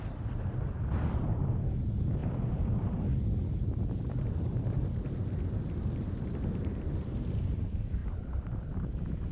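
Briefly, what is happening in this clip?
Wind buffeting the camera microphone as a tandem paraglider flies.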